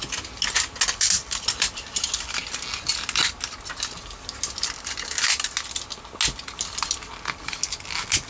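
Plastic toy parts of the Green Raker transforming train robot clicking and snapping as they are folded, rotated and locked into place by hand: irregular sharp clicks over soft handling rustle.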